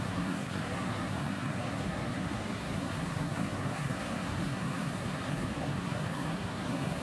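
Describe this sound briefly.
Nuffield tractors pulling trailed Dronningborg combine harvesters through the crop: a steady, dense mix of several tractor engines and threshing machinery running together.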